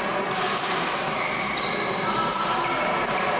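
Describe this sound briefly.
Badminton rally on an indoor court: shoes squeaking briefly on the sports floor, several times, with sharp racket hits on the shuttlecock, over a steady hall din of voices and play from neighbouring courts.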